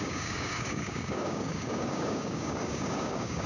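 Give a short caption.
Motorcycle riding at road speed, its engine running steadily under heavy wind rush on the microphone.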